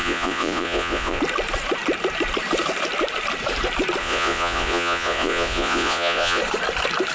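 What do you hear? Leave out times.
Night-time chorus of calling animals, a dense, continuous rapid clicking.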